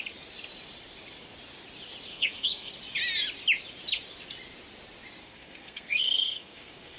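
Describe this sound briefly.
Birds chirping and singing: short, high chirps and phrases scattered throughout.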